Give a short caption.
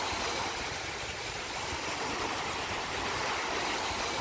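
Surf breaking and washing onto a sandy beach.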